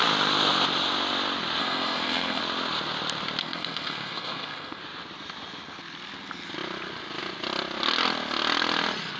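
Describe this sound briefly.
Yamaha motocross bike's engine, heard from the rider's helmet camera, revving up and falling away with the throttle.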